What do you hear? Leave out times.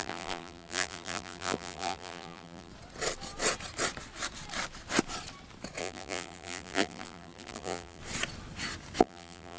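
Cleaver slicing the thick, knobbly rind off a jackfruit.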